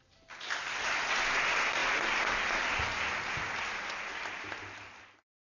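Audience applauding. The clapping starts just under half a second in, after the last note has died away, holds strong and then eases a little before it cuts off abruptly near the end.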